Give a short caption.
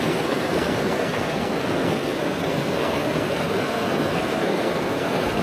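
Mountain stream rushing over rocks: a steady, even water noise.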